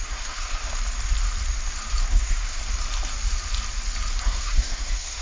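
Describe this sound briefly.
Black-sugar syrup boiling and sizzling in a frying pan as it cooks down toward caramel.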